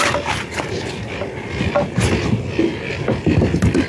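Handling noises on a plastic kayak: scattered sharp taps and scrapes, then a quick cluster of knocks about three and a half seconds in.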